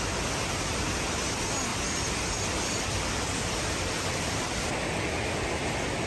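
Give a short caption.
Steady rushing of a mountain stream, an even hiss with no breaks.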